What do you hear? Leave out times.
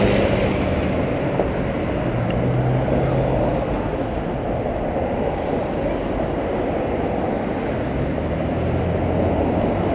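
Traffic on an adjacent multi-lane city road, heard over steady wind rush on a bicycle-mounted action camera.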